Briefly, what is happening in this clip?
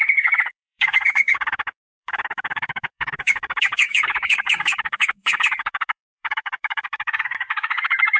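Yellow-vented bulbuls (trucukan) chattering and squabbling, several birds calling over one another in a noisy, excited chorus, used as a trapping lure call.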